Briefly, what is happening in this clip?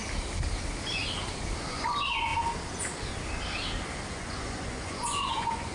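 Birds calling in the open.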